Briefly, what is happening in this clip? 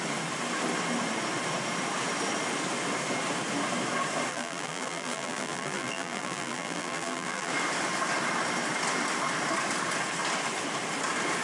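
Cucumber packing-line machinery running: conveyors and spinning steel sizing rollers make a steady mechanical rattle and clatter as cucumbers ride along the line.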